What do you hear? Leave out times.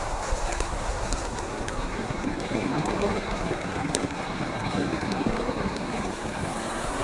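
Winter outdoor ambience: a steady rushing noise with faint scattered ticks.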